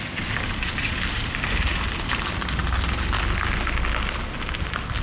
Sound effects > Vehicles
new ford fiesta
Car, Tampere, field-recording